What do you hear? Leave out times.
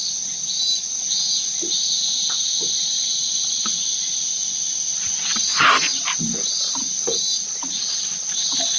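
Steady high-pitched insect chorus, pulsing in places.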